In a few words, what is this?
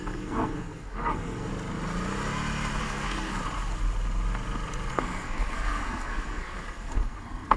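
ATV engine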